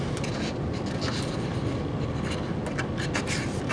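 Pages of a hardcover picture book being turned and handled, faint paper rustling and sliding with a few small crinkles and taps.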